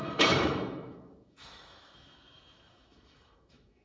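Two sudden heavy knocks, the second and louder about half a second in, each dying away over about a second in the room.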